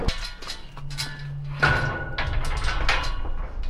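Steel pipe livestock gates and a stock trailer rattling and clanking in a run of irregular knocks as cows are loaded, with a brief high metallic squeak about two seconds in.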